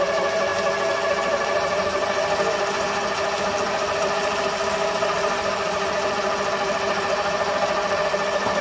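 Stand mixer motor running steadily as its dough hook kneads bread dough in a stainless steel bowl: an even mechanical whine made of several steady tones.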